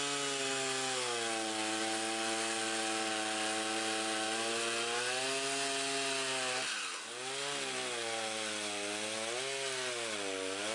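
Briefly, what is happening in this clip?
Two-stroke gas chainsaw cutting firewood logs at full throttle, its pitch sagging and recovering as the chain bites into the wood.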